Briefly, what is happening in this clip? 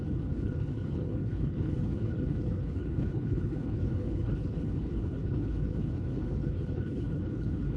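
Boeing 737-800 cabin noise in flight, heard from a window seat over the wing: a steady low rumble of airflow and CFM56-7B engines, with a constant hum on top.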